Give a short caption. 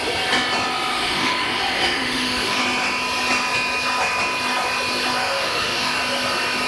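QY-100 copper wire granulator line running: a steady, loud machine drone with several held tones over a hiss, and scattered sharp ticks.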